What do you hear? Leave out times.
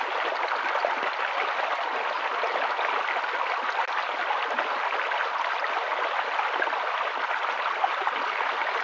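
Shallow rocky stream flowing and babbling over stones, a steady, even water sound throughout.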